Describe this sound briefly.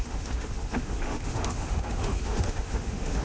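Wind rushing over the microphone while a downhill mountain bike runs fast down a dirt trail, with tyres rumbling over soil and stones and the bike rattling and knocking over bumps.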